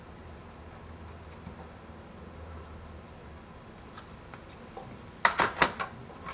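Light ticks from a metal drawing compass being worked on paper. About five and a half seconds in comes a quick cluster of sharp clicks and knocks, with two more near the end, as the compass is put down and a scale rule is laid on the desk.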